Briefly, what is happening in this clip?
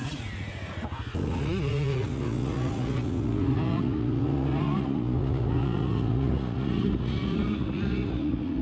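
Dirt bike engine running hard on a dirt trail, its revs stepping up and down over and over.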